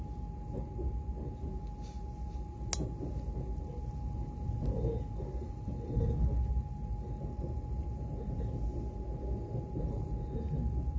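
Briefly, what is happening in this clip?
Cabin sound of a Moscow Central Circle electric train (Lastochka) running along the track.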